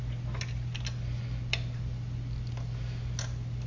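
A few light metallic clicks, about a second apart, as a wrench tightens the clamp bolt on a motorcycle highway foot peg, over a steady low hum.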